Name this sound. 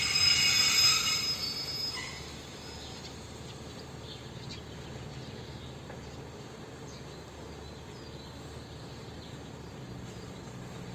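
train wheels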